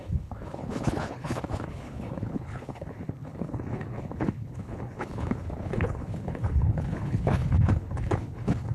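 Footsteps walking through deep, wet snow, an uneven series of soft steps.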